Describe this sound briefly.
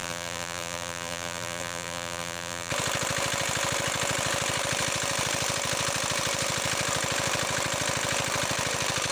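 Small engine-driven water pump running steadily, with a fast, even chugging beat.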